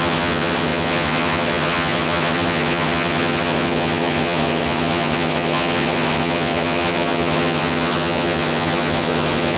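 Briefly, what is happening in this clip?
Sirithan Waterfall's water falling and splashing onto rocks: a steady, loud rush of white noise.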